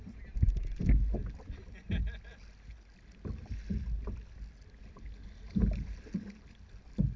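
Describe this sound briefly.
Choppy water slapping and splashing against a kayak hull at irregular intervals, over a steady low rumble of wind on the microphone.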